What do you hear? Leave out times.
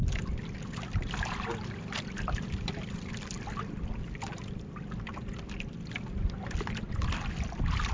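Wind buffeting the microphone over water sloshing against the hull of a small outrigger boat, with scattered light knocks.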